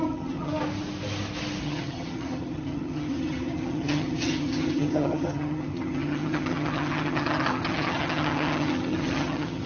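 Supermarket ambience: a steady hum under faint background voices, with rustling and handling noise from moving through the aisles.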